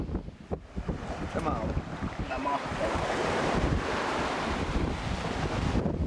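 Wind buffeting the microphone, a rumbling rush that grows louder and steadier from about two seconds in. Brief faint voice sounds come through early on.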